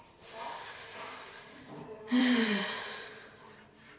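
A woman's short, breathy sigh of effort, falling in pitch, a little past halfway, as she strains at a glass balcony door that won't open.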